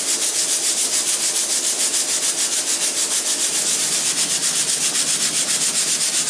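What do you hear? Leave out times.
Coffee beans rattling and rustling in a wire mesh strainer, shaken fast and steadily over a gas stove flame while they roast.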